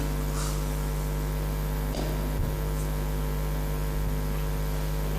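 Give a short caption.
Steady electrical mains hum through the microphone and sound system, with a few faint clicks and knocks.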